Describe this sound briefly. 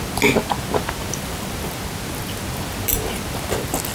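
A person eating salad with a fork: a few scattered light clicks of the fork against the plate.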